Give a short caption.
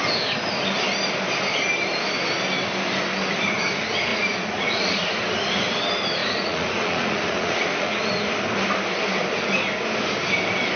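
Loud, steady din of an indoor bumper-car ride in motion, with many short, high squeals that rise and fall.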